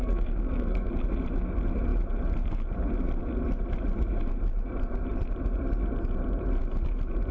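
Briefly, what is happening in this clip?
Steady wind rumble on the microphone and tyre noise from a bicycle descending a paved road at speed.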